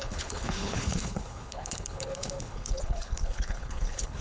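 Water splashing and trickling from a hooked common carp fighting near the bank, with scattered clicks from the spinning reel and a low rumble of handling on the microphone. It grows louder about three seconds in.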